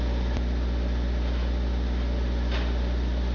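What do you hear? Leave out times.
Large diesel engine idling steadily close by.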